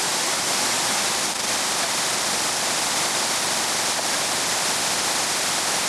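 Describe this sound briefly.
Small waterfall pouring over stepped rock ledges into a pool: a steady, even rush of falling water.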